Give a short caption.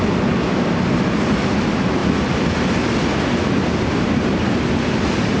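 Freight train wagons rolling past, a steady rumble and rattle of wheels on rails.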